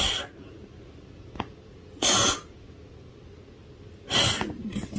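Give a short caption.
A person's breath close to the microphone.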